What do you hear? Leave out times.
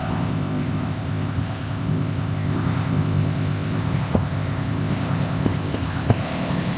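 The longboat's outboard motor running steadily under way, its pitch rising and falling a little as the speed shifts, with wind and water rush around it.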